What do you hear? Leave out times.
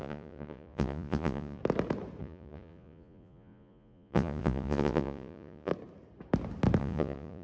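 Fireworks display.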